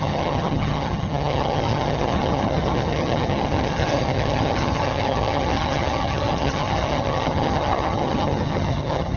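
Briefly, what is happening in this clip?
A long rake of bogie hopper wagons on a GBRf freight train rolling past. It makes a steady rumble and hum of steel wheels on rail, with occasional clicks as the wheels cross the rail joints.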